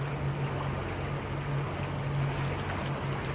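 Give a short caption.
Motorboat engine running with a steady low hum, under a constant rush of water.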